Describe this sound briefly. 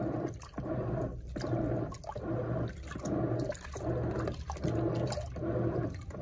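Brastemp Eggo 1 kg mini washing machine agitating its load in water during the fabric-softener rinse.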